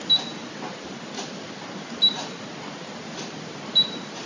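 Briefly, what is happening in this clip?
Four short, faint, high beeps from a Brother ScanNCut's touchscreen as its size buttons are tapped with a stylus.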